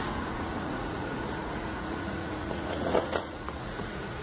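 Steady workshop room noise with a faint constant hum, broken by a few short knocks about three seconds in.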